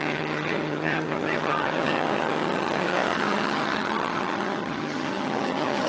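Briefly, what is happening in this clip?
Several midget race cars running at speed on a short oval, their engines' pitch wavering as they lift and accelerate through the turns.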